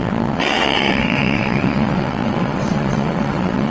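A man's single breath out, through the nose or a sigh, about half a second in and fading over about a second, over faint room tone.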